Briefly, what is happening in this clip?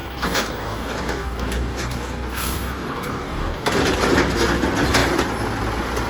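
Peterbilt garbage truck with an Amrep automated side-loader: the diesel engine runs throughout while the hydraulic arm works, with repeated clanks and hydraulic noise as it grabs and lifts a cart.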